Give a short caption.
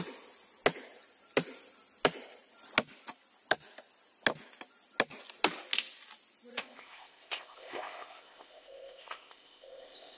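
Forest insects drone steadily in a high buzz.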